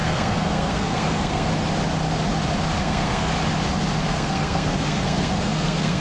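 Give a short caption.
KTM 790 Duke's parallel-twin engine running at a steady cruise, under heavy wind and road noise on a helmet-mounted microphone.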